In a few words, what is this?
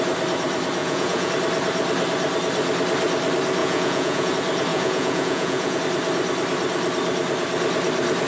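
blast cabinet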